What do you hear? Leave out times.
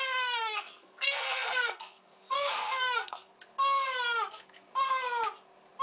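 A young baby crying in a bath.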